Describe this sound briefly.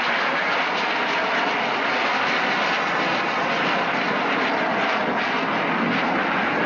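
Eurofighter Typhoon's twin EJ200 turbofans running on afterburner: a loud, steady jet roar overhead.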